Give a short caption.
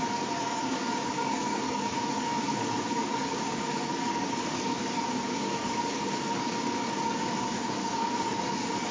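Steady drone of a running machine motor with a constant high whine, unchanging throughout.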